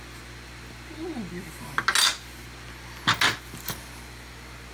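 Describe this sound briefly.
Pieces of cut stained glass clinking as they are handled and set down on a plastic grid work surface: two light ticks.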